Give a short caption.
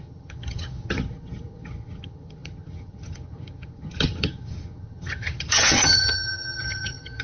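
Light clicks and knocks of plastic toy trains and blocks being handled on a wooden table, over a steady low hum.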